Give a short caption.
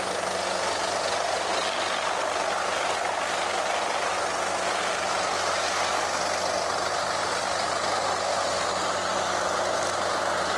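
Mobile wood chipper running at full work, a loud, steady rush of engine and cutter noise as chips are blown out through its discharge chute into a truck trailer.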